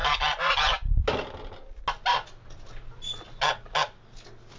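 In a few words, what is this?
goose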